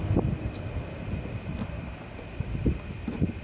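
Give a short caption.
Low steady rumble.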